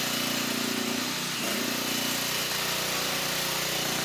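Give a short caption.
The 13.5 HP Briggs & Stratton engine of a MIVA VA08 mini excavator runs steadily while the boom, arm and tracks are worked.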